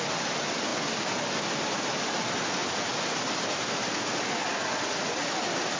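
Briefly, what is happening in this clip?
Large man-made indoor waterfall: a steady, unbroken rush of water pouring down artificial rock into a pool.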